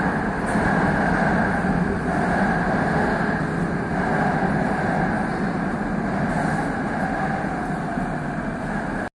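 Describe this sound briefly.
Moscow Metro train of 81-717/714-type cars rumbling into the platform. After a short break in the sound, the train stands with its doors open over steady station noise.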